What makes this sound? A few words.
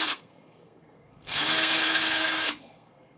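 cordless drill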